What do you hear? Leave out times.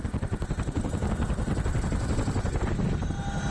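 CH-47F Chinook tandem-rotor helicopter in flight, heard from on board: the rotors and twin turbine engines make a loud, steady, dense noise with a thin high whine throughout.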